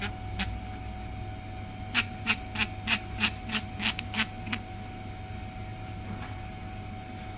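Shockwave therapy handpiece being unscrewed by hand: two light clicks, then a run of about ten sharp clicks over two and a half seconds as the threaded head is twisted, over a steady hum.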